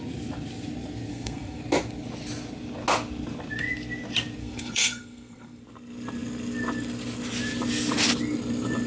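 A steady low hum with four sharp clicks, about a second apart, between one and a half and four and a half seconds in. The sound then dips almost to silence for a moment, and a soft hiss slowly swells.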